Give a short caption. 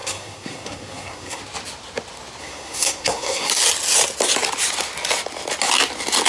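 Plastic toy packaging being handled and torn open.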